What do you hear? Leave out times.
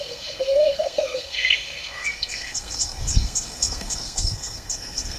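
Insects trilling in a steady, fast-pulsing high chorus.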